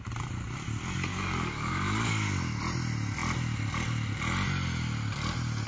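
ATV engine revving hard as the rider lifts the front wheels into a wheelie, its pitch climbing and falling twice.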